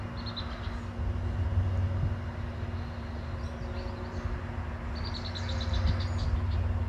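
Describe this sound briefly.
Steady low outdoor rumble with a faint steady hum underneath.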